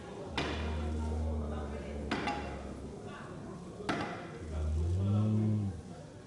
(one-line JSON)
{"title": "Kinshasa, RDC - The last breath of a cow (Kinshasa, Congo)", "date": "2018-05-16 10:00:00", "description": "The last breath of a cow in a slaughterhouse of Kinshasa.\nRecorded by a MS setup Schoeps CCM41+CCM8 on a 633 Sound Devices Recorder\nMay 2018, Kinshasa, RDC\nGPS: -4.372435 / 15.359457", "latitude": "-4.37", "longitude": "15.36", "altitude": "276", "timezone": "Africa/Kinshasa"}